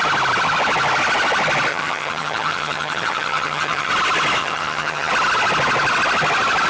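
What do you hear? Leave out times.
Stacks of horn loudspeakers from rival DJ sound systems blasting at full volume at once: a shrill, rapidly warbling tone over a repeating low beat, distorted and overloaded.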